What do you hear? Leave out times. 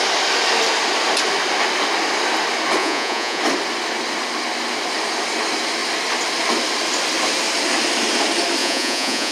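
Electric multiple unit pulling out of a station, its carriages running past close by with a steady rumble and hiss.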